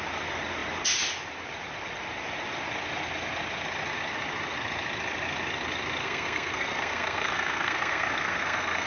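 Heavy diesel trucks idling with a steady low hum, and two short, sharp hisses of truck air brakes venting: one about half a second in and one near the end.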